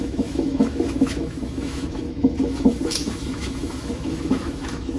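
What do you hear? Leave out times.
Soft rustling and scattered small clicks of hands handling IV supplies.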